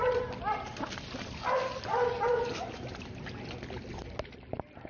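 An animal calling in two short runs of yelps, about two seconds apart, over a steady wash of churning water.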